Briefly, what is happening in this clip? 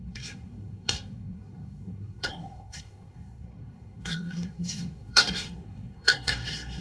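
Long metal spoon stirring chicken pieces in a stainless steel pot of water, clinking against the pot's sides at irregular intervals, some knocks ringing briefly. A low steady hum runs underneath.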